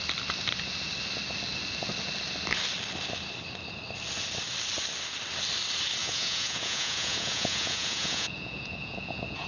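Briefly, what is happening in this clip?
Crickets trilling steadily in a high, even tone, with a few light taps of utensils.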